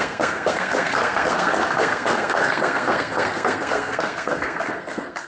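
Congregation applauding, many hands clapping at once, dying away near the end.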